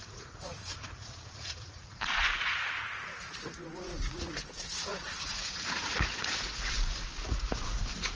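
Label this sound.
horse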